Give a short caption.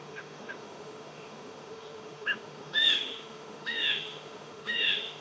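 Wild songbirds calling faintly.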